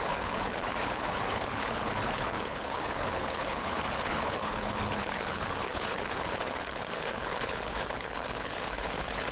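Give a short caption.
Heavy rain falling steadily, a dense, even sound of many drops.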